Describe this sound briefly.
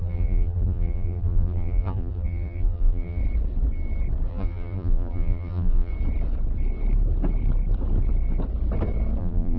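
Steady low rumble of a car heard from inside the cabin.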